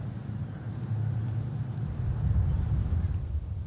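Steady low rumble of a car heard from inside the cabin, swelling a little and easing off near the end.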